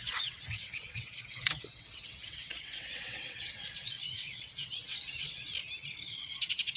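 Songbirds chirping and singing, many short overlapping calls, with rapid trills growing denser in the last second or so. A single sharp click sounds about one and a half seconds in.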